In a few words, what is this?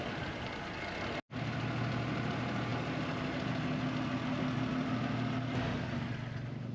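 car engine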